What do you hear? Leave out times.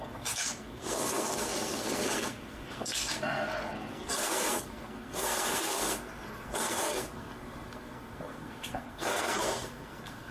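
Noodles from a bowl of jjamppong, a spicy seafood noodle soup, slurped up by mouth, a dozen or so times.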